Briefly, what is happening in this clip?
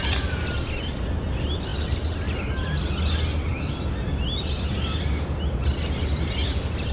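Many small birds chirping continuously in a dense, repeating chorus of high, short calls over a low steady hum.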